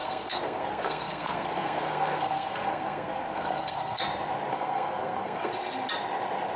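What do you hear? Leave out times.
Bench drill press running with a steady hum while holes are drilled in a round metal plate.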